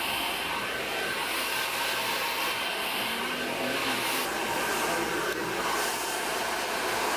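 Handheld hair dryer running steadily as a stylist blow-dries long hair.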